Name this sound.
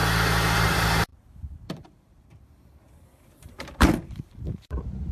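car engine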